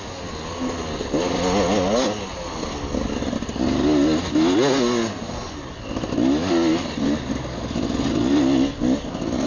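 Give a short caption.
Dirt bike engine revving hard at speed.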